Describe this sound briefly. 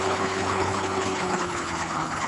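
SR-4 thickness planer running empty, its electric motor and cutter block giving a steady hum with a whine over it. The machine is freshly overhauled, with new bearings on its shafts.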